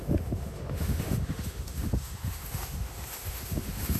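Footsteps tramping through tall dry grass, with the stalks rustling and brushing at each step.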